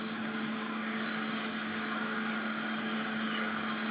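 Steady hiss and static from a homebuilt SSB Semar 40-metre band receiver's loudspeaker as it is tuned up the band, with a steady low hum underneath.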